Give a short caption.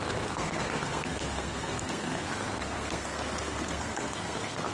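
Steady rain falling, a dense even hiss with many small drop ticks throughout.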